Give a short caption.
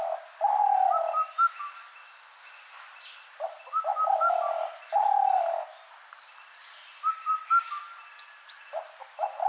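Forest birds calling.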